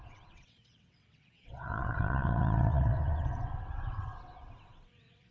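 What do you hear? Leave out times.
Recorded dinosaur roar played again and again.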